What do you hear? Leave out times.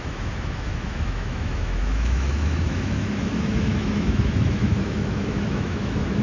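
Heavy rain pouring steadily onto paving and grass, with a low rumble underneath.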